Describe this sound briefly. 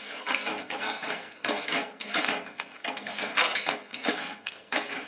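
A spatula stirring and scraping frying masala around a metal kadai in quick, repeated strokes, the spice paste being turned in hot oil so it doesn't catch.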